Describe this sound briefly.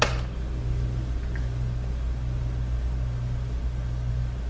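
Seagate Momentus 7200 rpm laptop hard drive under a benchmark: quick ticking of the heads seeking during the random access test.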